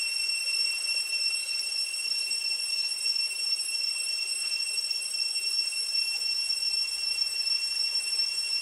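A steady, high-pitched drone of cicadas over the running water of a shallow stream.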